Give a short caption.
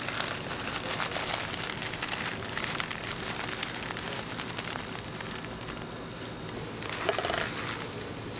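Crackling and crunching as a knife cuts through a cotton-candy roll packed with crunchy cereal and candy pieces. Scattered clicks come over a steady hiss of background noise.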